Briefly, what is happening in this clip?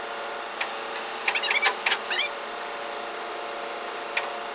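A steady engine hum from the idling loader holding the mill. Over it come scattered sharp metal clicks and short high chirps as the machine is lowered onto skates.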